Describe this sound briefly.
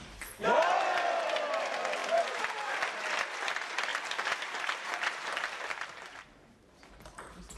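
Table tennis ball clicking back and forth off bats and table in a long rally, with the players' feet thudding on the floor.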